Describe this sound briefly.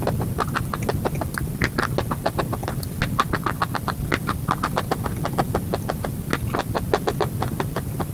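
Close-up crunching of frosty ice chunks being bitten and chewed.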